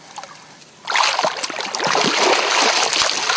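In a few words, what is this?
fish splashing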